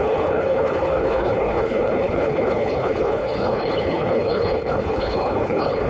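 MTH Premier O-scale PRR Q-2 4-4-6-4 model steam locomotive running, its Proto-Sound 2 sound system playing steady, fast steam chuffing through its speaker over the rolling of its wheels on the track.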